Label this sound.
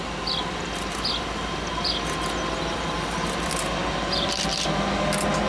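freight train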